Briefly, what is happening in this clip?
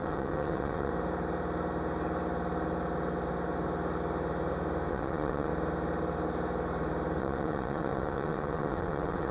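Single-engine light aircraft's engine and propeller in level flight, heard from inside the cockpit: a steady, unchanging drone with no change in power.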